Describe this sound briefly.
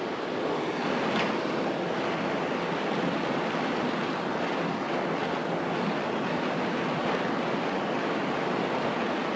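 Steady rushing background noise with no distinct events and no speech.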